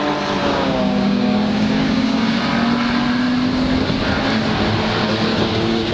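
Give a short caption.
Super banger race cars' engines running hard around the track, revving up and falling away as they lap.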